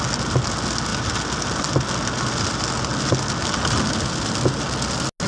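Rain falling on a moving car and tyres hissing on the wet road, heard from inside the cabin, with a short knock about every second and a half as the windscreen wipers sweep. The sound cuts out for an instant near the end.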